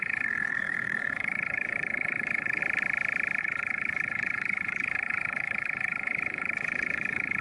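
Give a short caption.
European nightjar churring.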